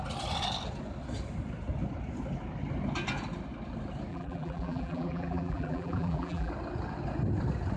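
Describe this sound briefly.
A truck engine running steadily as the truck drives slowly, spraying the road surface.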